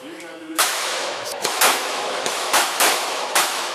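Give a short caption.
Gunfire on an outdoor range from handguns and an AK-pattern pistol.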